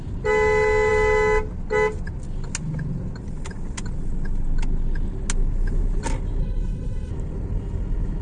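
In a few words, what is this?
car horn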